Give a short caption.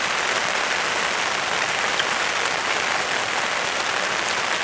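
Beef and onion simmering in a frying pan over a charcoal grill, a steady sizzling hiss.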